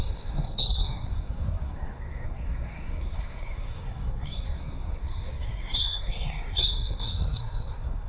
Rue des Agneaux, Orgerus, France - Robin singing - end of the day - third weeks of spring
I was on a quiet street, I was locking for a zone where I can heard differents bird's sound at the end of this sunny day.